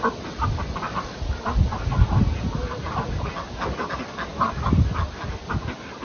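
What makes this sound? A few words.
duck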